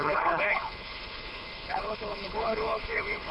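Indistinct voices talking, in two stretches with a pause of about a second between, over a steady background hiss.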